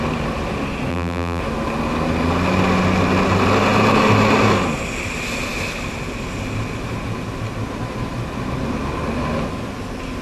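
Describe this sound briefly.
Personal watercraft engine driving a Flyboard's water jet, with the rush of water.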